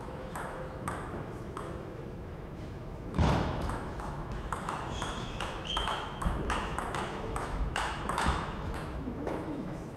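Table tennis ball and paddles: a few light clicks, then a loud thud about three and a half seconds in, then a fast rally of sharp clicks from paddle hits and table bounces lasting about five seconds.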